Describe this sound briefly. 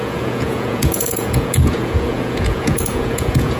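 Small hand ratchet clicking in short bursts as bolts are backed out of a Powerglide transmission valve body, with light metal clinks of bolts and tools.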